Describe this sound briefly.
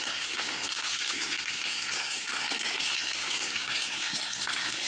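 Breaded chicken pieces frying in a pan of oil.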